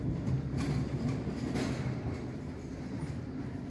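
Wheeled ambulance stretcher being pushed over a hard floor: a steady rumble of rolling wheels with a few sharp rattling knocks from the frame, easing off a little in the second half.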